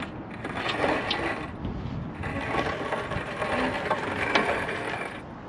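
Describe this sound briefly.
Rear subframe with the engine block still attached being pushed along on small wheeled dollies, the dolly casters rolling and rattling on the floor with scattered clicks in two pushes.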